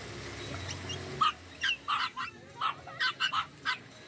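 Small puppies yapping: about ten short, high-pitched yaps come in quick, irregular succession, starting about a second in. Before them, a steady rush of fountain water.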